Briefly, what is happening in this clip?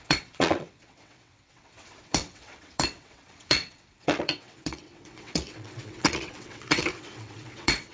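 Hand hammer forging red-hot breaker-chisel steel on a steel anvil.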